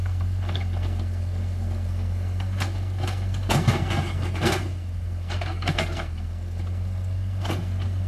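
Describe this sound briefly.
Excavator engine running steadily under load, with repeated clanks and knocks as the bucket scrapes and pushes rocks.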